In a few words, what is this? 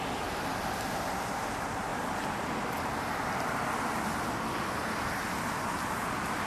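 traffic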